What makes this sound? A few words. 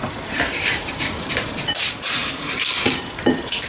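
plate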